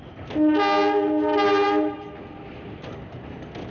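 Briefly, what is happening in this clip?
CC 206 diesel-electric locomotive moving slowly through a station, sounding its horn.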